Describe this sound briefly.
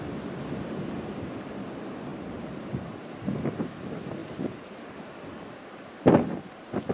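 Blizzard wind gusting, a steady rushing that swells and eases.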